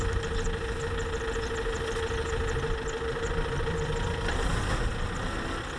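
Farm tractor's diesel engine running steadily while hauling a loaded trailer bogged in mud, with a steady whine that fades out about three-quarters of the way through.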